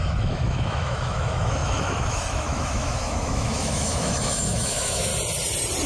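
Boeing 737 airliner's jet engines on landing approach, a rushing roar that grows louder as the plane comes in low overhead, peaking near the end with a falling pitch as it passes.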